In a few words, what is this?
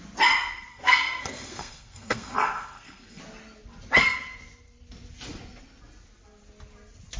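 aluminium foil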